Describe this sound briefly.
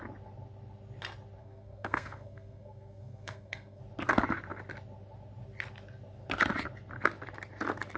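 Toy plastic pizza slices and a plastic spatula being handled against a plastic pan: irregular clicks, taps and scraping rattles, with a steady low hum underneath.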